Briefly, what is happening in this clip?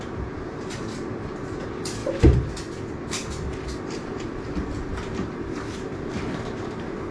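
A steady low room hum carries throughout, with scattered light clicks and taps.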